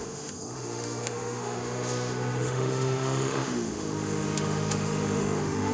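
A motor vehicle's engine running at a steady pitch that drops a step about four seconds in, getting gradually louder.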